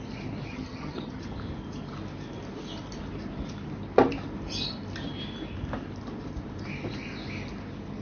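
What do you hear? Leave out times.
Close-miked chewing and wet mouth sounds of someone eating rice and mutton curry, with soft clicks from fingers working the food on a metal plate, over a steady low hum.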